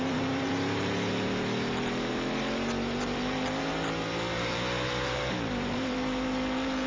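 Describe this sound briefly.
Race motorcycle engine at high revs, heard from on board over steady wind rush. The revs hold.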